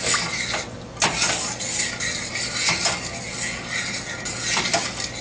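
A spoon stirring thick tomato-based barbecue sauce in a stainless steel pot, scraping and knocking against the pot now and then, over a steady hiss from the simmering sauce.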